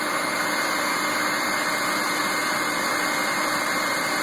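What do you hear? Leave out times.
Bee vacuum's motor running steadily while sucking a honeybee swarm off a tree branch: an even motor noise with a constant high whine.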